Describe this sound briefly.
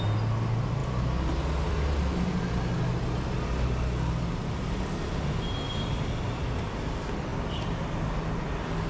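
Steady road traffic noise from a busy multi-lane street, with cars and buses passing.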